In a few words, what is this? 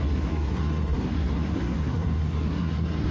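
freight train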